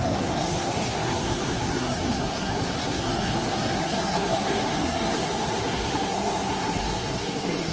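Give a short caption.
E926 East-i shinkansen inspection train pulling out past the platform. Its motors whine in a pitch that rises slowly as it gathers speed, over a steady rush of wheels and cars passing close.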